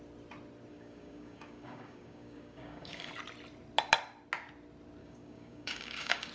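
Water poured from a measuring cup into a slow-cooker crock of rice and coconut milk, followed by a few sharp clinks of the cup against the crock. Near the end comes a short dry crackling of an onion being handled.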